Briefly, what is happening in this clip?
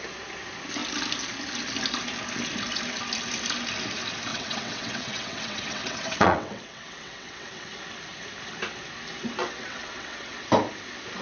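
Kitchen tap running cold water into a metal pot of parboiled cauliflower at the sink, to stop it cooking.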